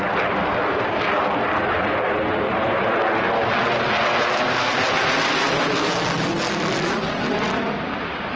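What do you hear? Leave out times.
Sukhoi Su-35S fighter jet flying past with its twin afterburning turbofans giving a loud, steady jet roar. As it passes.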